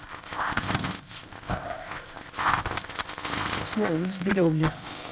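Footsteps crunching on snow-covered river ice, with clothing rustling, in irregular bursts; a short bit of voice about four seconds in.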